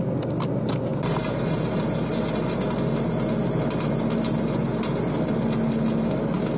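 ConvectionWorks countertop convection oven running with a whole chicken roasting on its rotisserie: a steady fan hiss scattered with light ticks and crackles. The sound grows fuller about one and a half seconds in.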